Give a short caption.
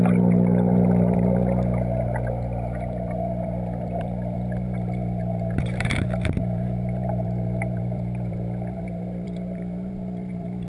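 Steady electric hum of aquarium equipment heard underwater through a waterproof camera housing, muffled, with bubbling water.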